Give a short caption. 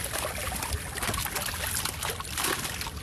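Many netted fish thrashing and splashing in shallow water, a continuous run of sloshes and quick splashes.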